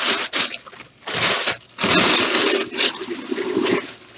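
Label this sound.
packaging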